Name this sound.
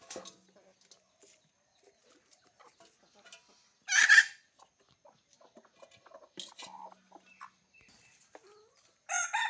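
chicken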